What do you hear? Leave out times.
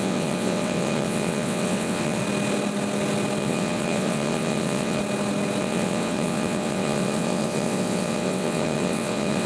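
Light aircraft's piston engine and propeller droning steadily in cruise, heard inside the cabin as a loud, unchanging hum with a strong low tone.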